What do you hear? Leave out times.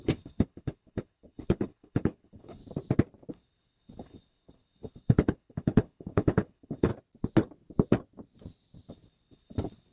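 Irregular knocks and taps of a wooden block against a wooden handsaw handle as its brass bolts are seated, with the saw and tools clattering on the workbench.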